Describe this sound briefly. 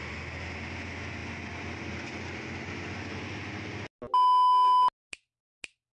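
Diesel engine of a hydraulic excavator running steadily at a log pile.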